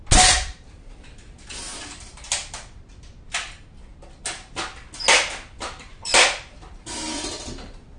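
Crosman M4-177 multi-pump air rifle firing, a sharp crack about half a second in, followed by a string of clicks, clacks and short rushing sounds of the action being worked and the gun pumped for the next shot, with another sharp clack a little after six seconds.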